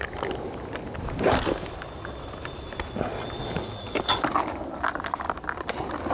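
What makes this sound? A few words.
fishing reel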